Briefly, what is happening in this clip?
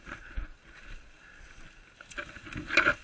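Footsteps of a runner crashing through forest undergrowth, with branches and leaves swishing and scraping against clothing and the camera.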